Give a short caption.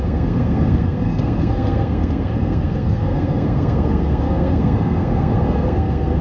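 Steady roar of an airliner's wing-mounted turbofan engines and rushing airflow, heard inside the passenger cabin in flight: a deep, even rumble with faint steady engine tones above it.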